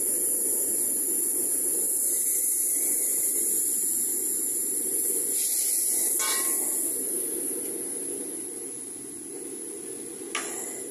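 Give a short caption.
Kwetiau sizzling and steaming in a steel wok over a burner, with a steady low rumble under a high hiss. A metal ladle clanks against the wok several times.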